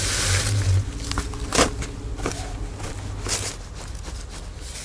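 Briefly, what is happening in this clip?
Digging in loose garden soil strewn with dry leaves: soil and leaves crunching and rustling.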